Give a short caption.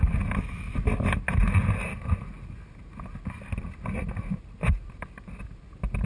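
Footsteps and brushing through dry scrub on rocky ground, with a low rumbling of wind on the microphone.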